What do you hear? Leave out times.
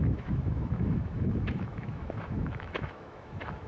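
Footsteps on the dirt and gravel of an old railroad bed, at a steady walking pace.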